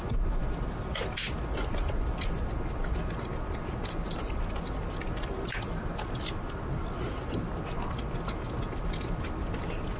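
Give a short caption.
Close-miked chewing of a soft, filled melon bun, with a few sharp clicks scattered through the chewing.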